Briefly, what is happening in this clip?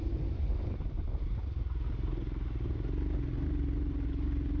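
Royal Enfield Himalayan's single-cylinder engine running as the motorcycle rides a rough dirt track, with clattering from the bike over the uneven ground.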